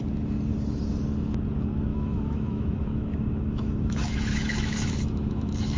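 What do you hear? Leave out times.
A steady low hum and rumble runs throughout.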